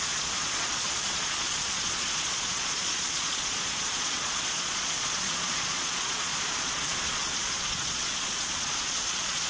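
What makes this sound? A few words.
rain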